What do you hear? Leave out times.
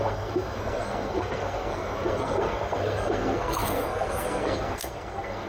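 River water running steadily over a shallow, rippling stretch.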